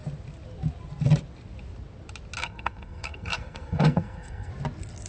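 Utility knife blade cutting and scraping through the plastic outer jacket of a coaxial antenna cable: a run of irregular crisp clicks and scrapes, the loudest a little past the middle.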